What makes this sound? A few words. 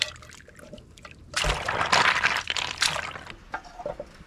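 water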